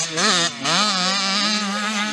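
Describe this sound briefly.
Small two-stroke youth motocross bikes (65 cc class) revving hard, their engine note climbing and dropping again and again as the throttle is opened and shut.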